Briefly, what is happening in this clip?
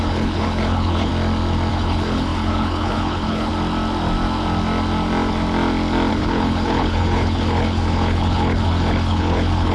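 Handheld percussion massage gun running against a person's back, a steady motor hum.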